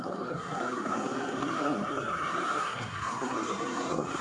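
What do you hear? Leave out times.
Vehicle engine and road noise heard from a moving two-wheeler, over a steady rush of wind and tyres.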